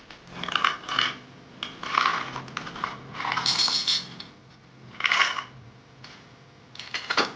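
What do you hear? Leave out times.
Irregular clicks, taps and short rattles of hands handling a plastic toy washing machine. The round door is pushed shut and latched, and a small toy detergent box is handled over the top of the machine.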